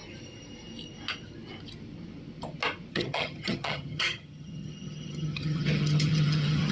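Sharp metallic clinks and taps, six or seven in quick succession, as a tight-fitting metal cover on the cylinder head of a Hero Splendor Pro engine is worked loose by hand and tool. Near the end a low hum swells up and fades.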